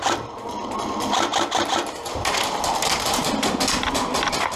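Airsoft rifle firing rapid strings of shots, several clicks a second. There is a short pause at the start, then it fires again from about one and a half seconds in until near the end.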